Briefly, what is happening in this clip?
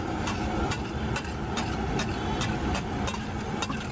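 Metal spatula clacking and scraping against a large flat pav bhaji griddle (tawa) in rapid, irregular strokes as the bhaji is mashed and stirred, over a steady rumble of street traffic and engines.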